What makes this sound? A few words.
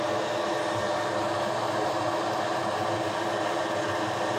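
exhaust fan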